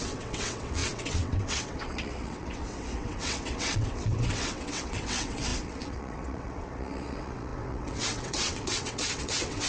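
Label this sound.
spray bottle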